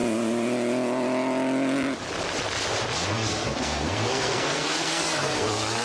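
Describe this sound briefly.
Peugeot 208 Rally4 rally car's turbocharged three-cylinder engine revving hard at full throttle, its pitch climbing through each gear and dropping back at every shift, as the car accelerates past on several runs.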